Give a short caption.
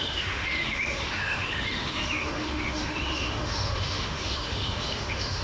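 A dense chorus of frogs croaking, a continuous stream of rapid pulses, with birds singing through it.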